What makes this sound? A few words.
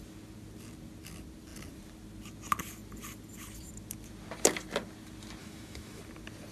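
cosmetic packaging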